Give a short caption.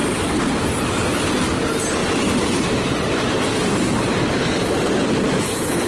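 Double-stack intermodal freight train rolling past at close range: loud, steady noise of steel well-car wheels running over the rails.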